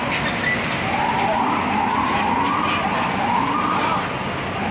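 Emergency vehicle siren sounding a run of rising sweeps a little over a second apart, over a steady low street din.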